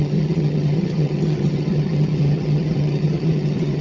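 Airliner cabin noise while the plane taxis after landing: the engines and airflow give a steady rumble with a low droning hum.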